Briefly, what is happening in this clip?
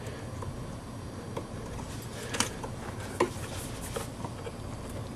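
DDR2 SO-DIMM memory modules being thumbed into a mid-2007 iMac's memory slots: a few scattered small clicks and snaps as they seat and latch, with a steady low hum beneath.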